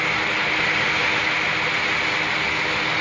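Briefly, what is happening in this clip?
Case IH 7088 Axial-Flow combine running under load while cutting soybeans: a steady engine and threshing-machinery sound with a high whine over it, passing close by.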